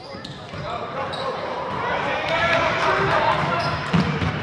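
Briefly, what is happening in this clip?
A basketball game on a hardwood gym floor: sneakers squeak, the ball is dribbled, and the spectators' voices swell in the hall.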